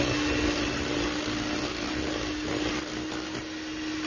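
Black+Decker electric hand mixer running at a steady speed with a constant whine, its beaters whirring through butter batter as an egg is beaten in. The motor winds down and stops near the end.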